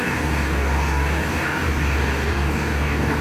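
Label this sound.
dump truck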